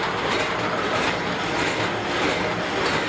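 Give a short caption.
Steady clattering din of metalworking machines running in a sprocket workshop, with scattered sharp metal clinks as steel sprockets and a roller chain are handled.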